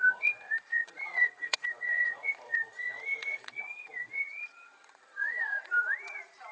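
A person whistling a slow, wavering tune, with a few sharp handling clicks, one loud one about one and a half seconds in.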